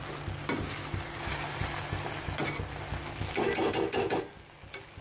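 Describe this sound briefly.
A metal spoon stirs and scrapes through hot cooked cumin rice in a metal pan on the stove, over a steady low sizzle.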